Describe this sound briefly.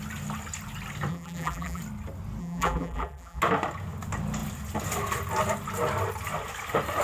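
Water sloshing and pouring in a tilted plastic basin of vegetable wash water, with several sharp knocks along the way.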